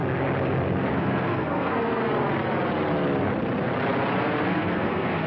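Propeller warplane engine droning in a low pass over the sea, its pitch sweeping down and then back up across the middle as the plane comes in on a bombing run.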